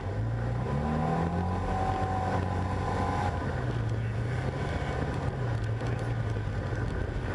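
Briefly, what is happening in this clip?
ATV engine running close to the microphone, revving up and easing off as it rides.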